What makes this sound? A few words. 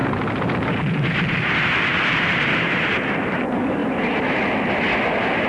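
anti-aircraft gun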